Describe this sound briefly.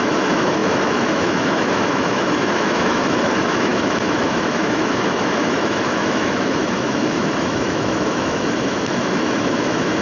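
Handheld butane torch flame blowing with a loud, steady rushing hiss.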